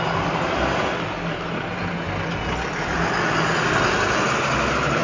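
Double-decker bus driving past on a road: engine running with steady road noise, a little louder in the second half.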